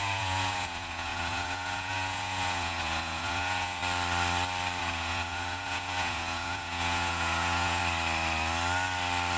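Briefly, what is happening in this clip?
Backpack brush cutter engine driving a chainsaw attachment on its long shaft, running hard as the chain cuts into a coconut palm trunk, its pitch wavering up and down.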